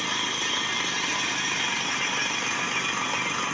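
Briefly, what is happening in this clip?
Truck-mounted water well drilling rig drilling in hard rock with a down-the-hole air hammer: a loud, steady din of the hammer, the rig's compressor and engine, and compressed air blasting rock dust out of the borehole.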